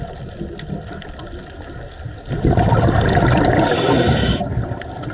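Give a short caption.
Scuba diver's regulator exhalations heard underwater.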